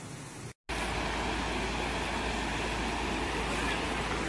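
Steady roar of rushing muddy floodwater with a deep rumble underneath, starting abruptly about a second in after a moment of silence; before it, a quieter hiss.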